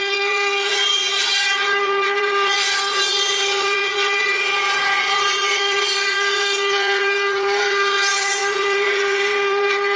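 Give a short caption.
A JCUT 2415-8R multi-head CNC router carves spinning wooden workpieces on its rotary axes. Its spindles whine at one steady high pitch, over the rasp of the bits cutting wood.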